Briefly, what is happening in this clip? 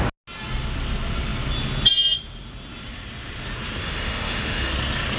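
Night-time roadside traffic.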